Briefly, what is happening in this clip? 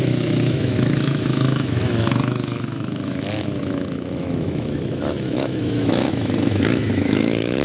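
Vintage pre-1965 scrambles motorcycles racing past, their engines revving and easing off so the engine note keeps rising and falling.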